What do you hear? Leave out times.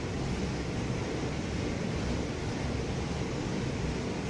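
Moscow Metro 'Rusich' train accelerating away from a station, heard from inside the car.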